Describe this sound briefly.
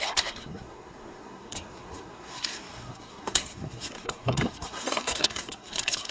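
Handling noise: scattered sharp clicks and short bursts of light metallic rattling.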